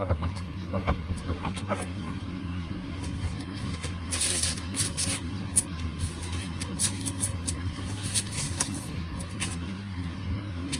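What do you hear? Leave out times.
Kitchen prep sounds over a steady low hum: a few short knife ticks against a wooden cutting board while slicing tomatoes.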